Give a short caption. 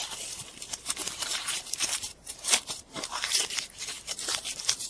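Foil wrapper of a chocolate surprise egg crinkling and tearing as it is peeled off by hand, mixed with irregular clicks and snaps from handling the plastic toy capsule and the broken chocolate shell.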